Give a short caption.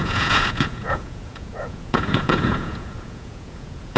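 Aerial fireworks bursting.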